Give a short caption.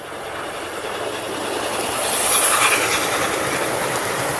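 An O gauge model train's coaches rolling past close by on garden track, wheels clattering over the rails.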